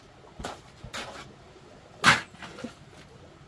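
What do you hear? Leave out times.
Hand trowel scraping and smoothing wet cement on a floor: a series of separate rough strokes.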